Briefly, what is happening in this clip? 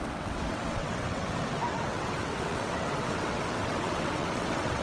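Whitewater rapids rushing steadily over rocks, a continuous even roar of water.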